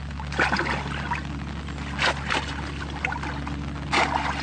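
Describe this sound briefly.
Shallow pond water splashing and trickling as hands scoop and stir through it: about five short, irregular splashes over a steady low hum.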